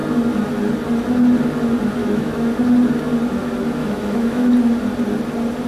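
A steady low machine hum that swells about every second and a half.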